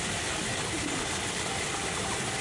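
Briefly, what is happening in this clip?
A hand squishing and swirling a thin liquid marinade in a metal bowl: steady wet sloshing.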